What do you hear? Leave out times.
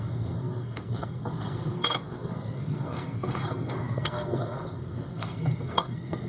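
Hand mixing and kneading flour into dough in a glass bowl: soft rubbing and squishing.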